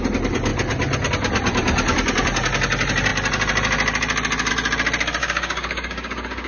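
Subaru flat-four engine running with a loud, rapid, even knocking from inside the engine, the sign of an internal mechanical fault. The sound comes in sharply and eases somewhat in the last couple of seconds.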